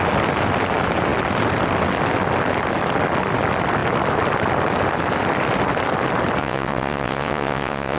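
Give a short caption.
DJI Phantom 4 quadcopter's propellers and motors running steadily in flight, heard at close range through a camera mounted on the drone itself, a loud unbroken rushing noise.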